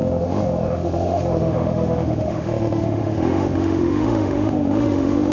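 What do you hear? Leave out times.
Dirt bike engine running loud throughout, its pitch rising and falling with the throttle as the bike is ridden along a dirt trail.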